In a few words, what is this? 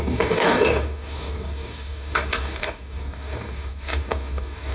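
metal fittings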